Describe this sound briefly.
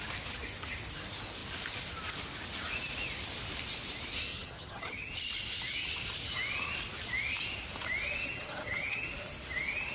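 Tropical forest ambience.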